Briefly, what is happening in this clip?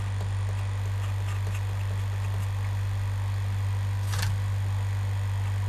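Blade scraping solder mask off the copper traces of a circuit board: faint, irregular small ticks.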